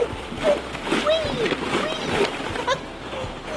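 Plastic ball-pit balls rustling and clattering as a person wades through them, with short wordless vocal sounds over the top.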